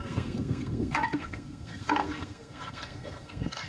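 A long metal ladle stirring thick biryani masala gravy in a huge aluminium pot, with a steady sloshing noise and several scraping knocks against the pot's side.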